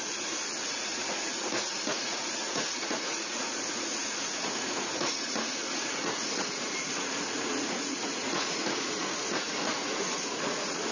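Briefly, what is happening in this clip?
Passenger train running along the track: a steady rushing hiss of wheels and air, with frequent irregular clacks of the wheels over the rails.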